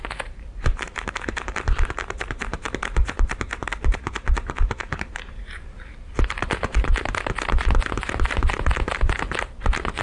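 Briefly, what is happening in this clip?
Leather gloves rubbed and flexed close to a binaural microphone: a dense, irregular run of creaks and crackles.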